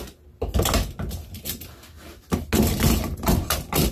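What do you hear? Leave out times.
Hammer striking the steel body of an electric water valve clamped in a vise, knocking loose a part that is stuck in it. A few scattered knocks.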